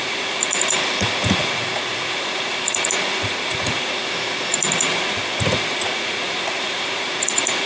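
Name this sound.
mouse and keyboard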